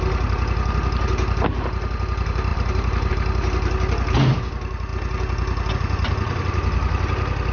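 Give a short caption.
Wood-Mizer LT40 band sawmill.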